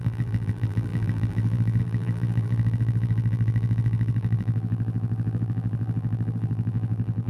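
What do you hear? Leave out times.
Suzuki LT230S quad's single-cylinder four-stroke engine running steadily at idle.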